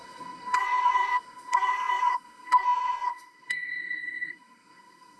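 Workout timer's start countdown: three short, steady beeps about a second apart, then a longer, higher beep that signals the start of the workout.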